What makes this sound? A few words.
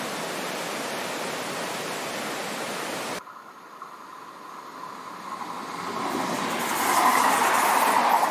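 train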